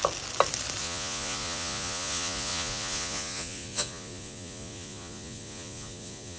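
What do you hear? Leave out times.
Shredded zucchini and carrot fritters sizzling in a hot nonstick frying pan.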